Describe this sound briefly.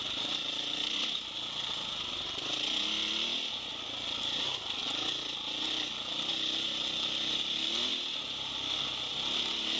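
Husqvarna 501 Enduro's single-cylinder four-stroke engine under way on a trail ride, its pitch rising and falling again and again as the throttle is worked and gears change. A steady high hiss sits over the engine.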